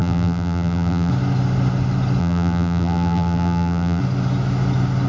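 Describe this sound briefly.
Kartar 4000 combine harvester running steadily under its Ashok Leyland Hino diesel engine, a constant deep drone while the unloading auger pours grain into a trailer.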